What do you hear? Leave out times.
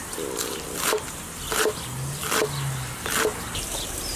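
Kitchen knife chopping green onions on a wooden cutting board.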